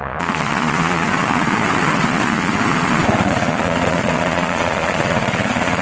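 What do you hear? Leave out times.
Military helicopter rotors and turbine engines running. First a CH-47 Chinook close by, with a steady high turbine whine.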